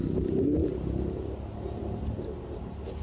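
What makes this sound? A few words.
animal call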